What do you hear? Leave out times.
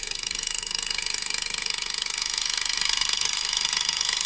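Power-assisted engraving handpiece driving a graver through brass plate, a steady, rapid buzzing hammer as it cuts a line.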